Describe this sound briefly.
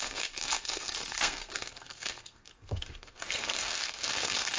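Foil Bowman baseball card pack wrappers being torn open and crinkled by hand, in spells of crackling with short pauses between packs.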